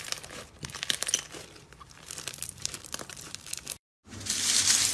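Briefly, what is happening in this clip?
Hands squeezing and pressing fluffy slime, with soft irregular sticky crackles.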